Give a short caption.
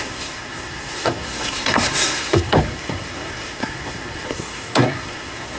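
Irregular knocks and clacks, with a few short scraping or rustling stretches in between.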